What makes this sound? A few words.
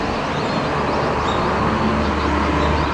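electric train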